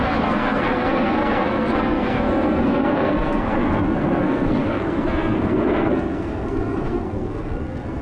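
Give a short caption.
Two CT-114 Tutor jets, each with a single J85 turbojet, flying past.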